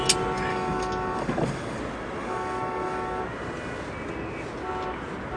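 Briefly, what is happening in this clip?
Traffic noise with car horns sounding on and off in long held notes.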